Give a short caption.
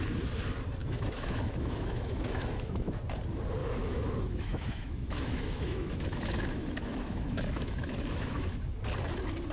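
Mountain bike ridden fast along a dirt trail: wind buffeting the camera microphone in a steady rumble, tyres running over the dirt, and frequent sharp knocks and rattles from the bike over bumps.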